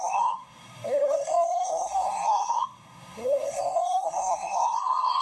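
Gibbon calling: three long whoops, each rising steadily in pitch, the later ones longer, typical of the rising notes of a gibbon's great call.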